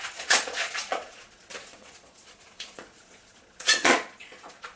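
Latex 260 twisting balloons squeaking and rubbing as they are twisted and handled. There are several short, sharp squeaks and scrapes, and near the end a pitched squeal that bends up and down.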